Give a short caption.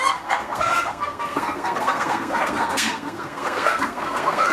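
A large flock of chickens clucking continuously, many birds calling over one another in quick repeated clucks.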